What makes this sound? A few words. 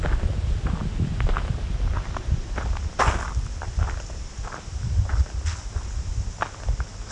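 footsteps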